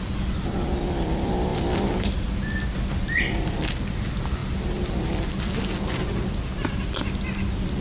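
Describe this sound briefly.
Insects droning with one steady high-pitched tone.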